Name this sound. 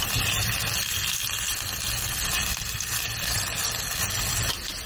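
frying food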